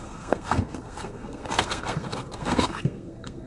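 Cardboard boxes being handled, a box pulled from a cardboard shipping case: scattered rustles, scrapes and light knocks of cardboard.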